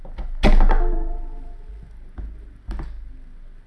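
A LAN Turtle USB network adapter being handled and plugged into a USB cable on a desk: a sharp thunk just under a second in, a low rumble that fades, and two smaller knocks later on.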